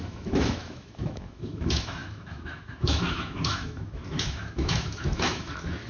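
A schnoodle puppy's short breathy sounds, panting with little whimpers, coming in irregular puffs about once or twice a second.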